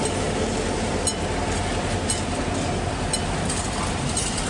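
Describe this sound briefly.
Diesel locomotive passing close.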